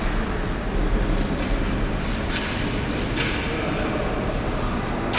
Oldenburg Hbf - hall ambience
Oldenburg Hauptbahnhof, main station ambience, rush hour in corona/ covid-19 times
(Sony PCM D50, Primo EM172)